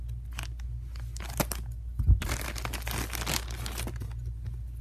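Plastic mailer bag being torn open and crinkled by hand: scattered rustles and crackles, with a dull bump a little over two seconds in followed by a longer stretch of tearing.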